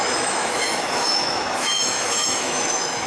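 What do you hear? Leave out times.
Bundang Line electric multiple unit rolling past over the rails.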